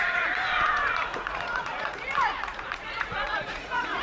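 Young footballers' voices shouting and calling out across the pitch during play, high-pitched and unintelligible, with a few short knocks.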